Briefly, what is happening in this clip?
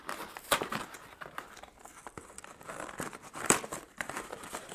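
Coffee capsule packaging being handled: irregular crinkling and rustling with scattered sharp clicks and taps as a Caffè Crema capsule is taken out.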